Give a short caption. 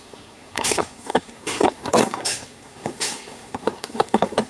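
Irregular clicks, taps and light knocks from hands handling a CRT television's circuit board and its parts.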